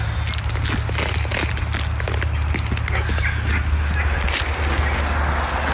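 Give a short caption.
A wooden stick picking and scraping at moist potting soil around a root ball of black walnut seedlings, with irregular small crackles and clicks as soil and fine roots break loose, over a steady low rumble.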